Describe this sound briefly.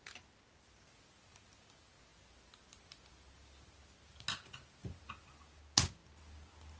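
Plastic K'nex rods and connectors clicking as they are snapped together by hand: a few scattered sharp clicks.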